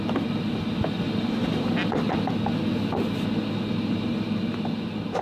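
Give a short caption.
Motorcycle front seat being lowered and pressed down onto its mounts: a few scattered knocks and clicks of the seat base.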